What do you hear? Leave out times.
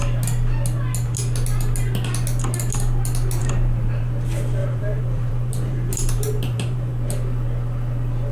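Computer keyboard keystrokes and mouse clicks, irregular and scattered, over a steady low hum.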